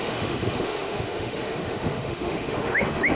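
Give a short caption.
Sea surf breaking on a sandy shore, a steady rushing wash, with wind buffeting the microphone.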